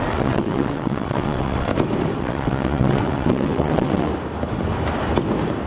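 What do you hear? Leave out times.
Many fireworks and firecrackers going off at once all over a city: a continuous, dense crackle of overlapping bangs and pops with no break.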